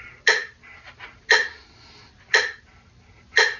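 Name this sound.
metronome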